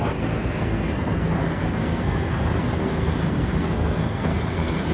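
Tour boat's engine running steadily, a constant low drone under an even rush of noise.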